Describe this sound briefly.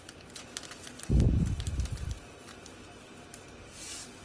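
Handling sounds as chia seeds are sprinkled from a small dish over a smoothie: light clicks and crackles over a steady low hum.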